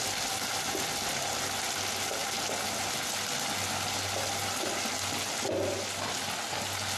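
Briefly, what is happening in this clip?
Lentils and diced potato frying in hot mustard oil in a steel kadai: a steady sizzle.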